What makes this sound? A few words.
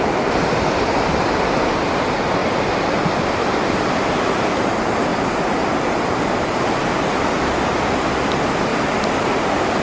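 footsteps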